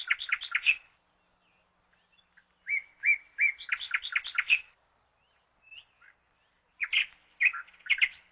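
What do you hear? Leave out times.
A bird singing high, clear phrases.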